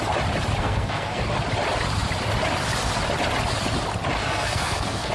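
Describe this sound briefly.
Boat under way on choppy river water: a steady motor hum under wind buffeting the microphone, with water splashing against the hull.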